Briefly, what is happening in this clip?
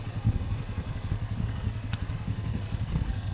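Small ATV engine idling steadily with an even, rapid low pulse, with a few short sharp clicks over it.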